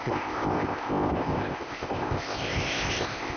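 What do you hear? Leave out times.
Steady engine and road noise of a moving vehicle heard from on board, with wind buffeting the microphone.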